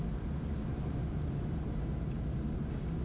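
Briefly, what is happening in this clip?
Car wash tunnel's high-powered air dryers blowing on the car, a loud steady roar with a low hum, heard from inside the car's cabin.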